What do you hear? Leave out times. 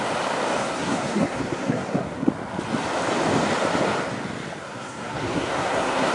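Sea surf washing onto a beach.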